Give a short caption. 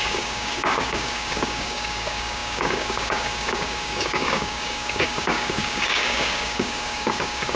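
Irregular light metallic clicks and knocks of a front disc brake caliper being worked by hand over its pads onto the bracket, a snug fit.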